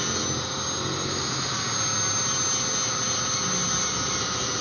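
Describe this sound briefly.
Electric angle grinder running at speed with an abrasive disc, grinding the welded joint of a stainless steel pipe elbow.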